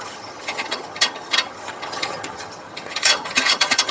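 Light metallic clicks and ticks as the chrome headlight trim ring on a VW bus and its retaining screw are worked loose by hand. A few scattered clicks at first, then a quicker cluster from about three seconds in.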